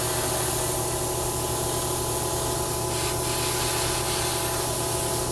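Airbrush spraying paint: a steady, even hiss over a faint low hum that starts abruptly and holds without a break.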